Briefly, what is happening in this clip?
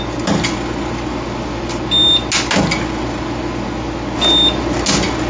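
Capacitor-discharge spot welds joining aluminum sheets, fired through a handheld single-probe copper electrode.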